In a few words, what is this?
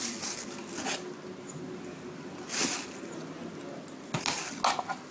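packaging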